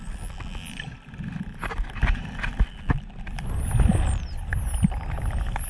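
Dolphin calling: high whistles that glide up and down, mostly in the second half, among scattered sharp clicks, with a rapid run of clicks near the end, over a low rumble.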